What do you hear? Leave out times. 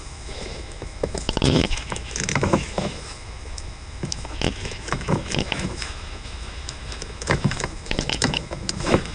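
Black electrical tape being pulled off the roll and wrapped around a wiring harness. Irregular rustling and crackling, with sharp clicks as the wires and tape roll are handled.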